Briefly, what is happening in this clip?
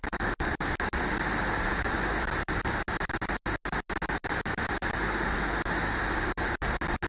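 Steady background noise of the recording, a hiss over a low rumble. It is cut by frequent brief dropouts to silence.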